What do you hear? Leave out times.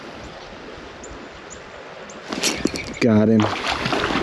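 Small creek water running steadily.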